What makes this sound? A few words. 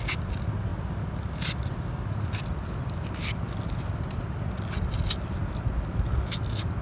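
knife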